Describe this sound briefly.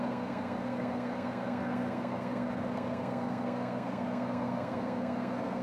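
Steady running sound heard inside the cabin of a moving KRDE diesel-electric railcar: a constant low hum under an even rolling rumble.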